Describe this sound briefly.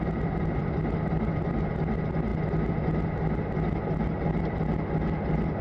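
De Havilland Beaver floatplane's nine-cylinder radial engine and propeller heard from inside the cockpit.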